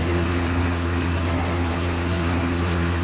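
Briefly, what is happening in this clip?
Fire truck's diesel engine running steadily at idle: an unbroken low drone.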